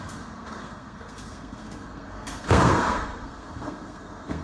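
A single loud bang a little under three seconds in, dying away over about half a second, over a faint steady background.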